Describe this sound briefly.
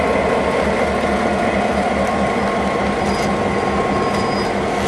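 HO scale model train, a switcher locomotive and bulkhead flatcars, rolling slowly along the track: a steady running hum and rumble.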